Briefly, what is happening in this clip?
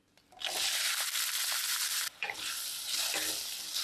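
Kitchen knife chopping ginger on a wooden cutting board.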